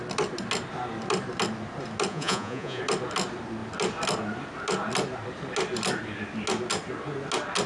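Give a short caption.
Wooden-geared pendulum wall clock ticking steadily.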